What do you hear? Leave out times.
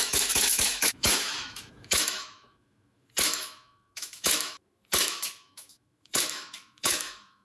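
Elite Force Glock 17 Gen 4 gas blowback airsoft pistol firing on green gas, each shot a sharp pop with the slide cycling. A quick string of shots opens.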